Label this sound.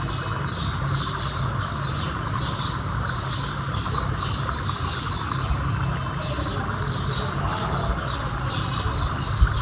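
birds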